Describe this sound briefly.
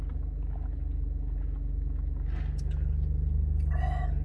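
Steady low hum of an idling car, heard inside the cabin, while lemonade is sipped through a straw.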